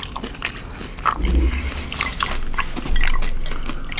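Close-miked chewing of crunchy hard-shell tacos: irregular crackling crunches and wet mouth clicks.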